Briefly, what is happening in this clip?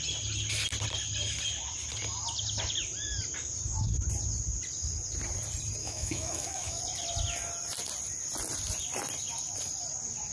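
Rural field ambience: a steady high-pitched insect drone.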